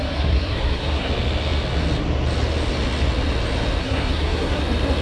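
Steady outdoor city background: a low, even hum of distant traffic.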